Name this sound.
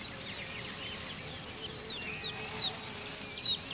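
insects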